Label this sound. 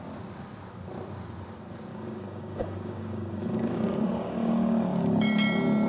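street traffic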